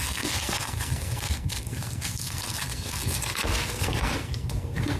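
Bubble wrap crinkling faintly as a small pet wriggles and rolls on it, with a louder crackle about two-thirds of the way through.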